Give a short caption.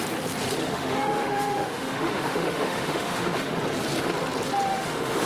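Racing jet skis running out on the water, heard from the shore under steady wind noise on the microphone and the wash of small waves.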